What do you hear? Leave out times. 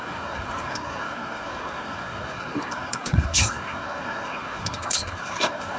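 Scattered light metallic clicks and clinks of pliers and a small lever spring against an L28 diesel engine's cast tappet cover, with a few dull thumps as the cover is moved and turned over on the bench.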